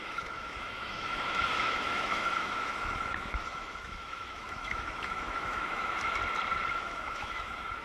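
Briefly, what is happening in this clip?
Choppy sea water sloshing and lapping around a camera held at the water's surface, swelling and easing as the waves pass.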